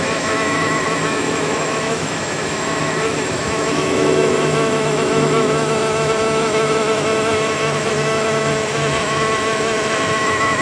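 Mason bees (blue orchard bees) buzzing as they fly around and into their nesting tubes, a steady hum that wavers in pitch.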